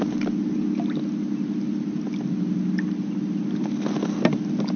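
A steady low hum, with small clicks and light water splashes as a redfish held in a lip grip is dipped in the water beside a kayak; one sharper knock about four and a half seconds in.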